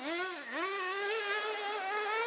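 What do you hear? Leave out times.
Small 2.5 cc nitro engine of a Revo RC monster truck, revved up and down in quick rises and falls as the truck is driven.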